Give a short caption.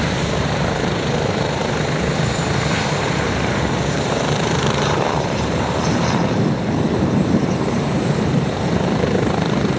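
UH-72 Lakota twin-turbine helicopter hovering just off the ground, its main rotor and turbines running in a steady loud wash.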